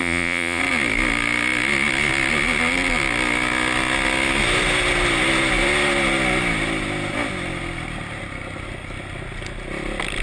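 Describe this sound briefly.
Off-road race engine at racing pace, heard from the on-board camera: the revs climb and fall again and again with throttle and gear changes.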